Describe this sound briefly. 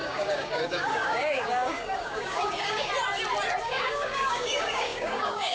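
Many overlapping voices chatting in a large room, children's voices among them.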